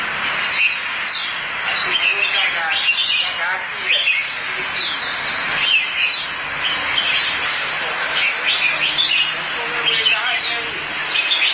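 Red-whiskered bulbuls singing together in a dense chorus of short, overlapping whistled and chirping phrases, with a murmur of voices beneath.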